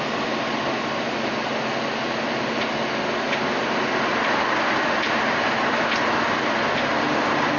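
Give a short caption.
Steady noise of a running fan, with a few faint clicks scattered through.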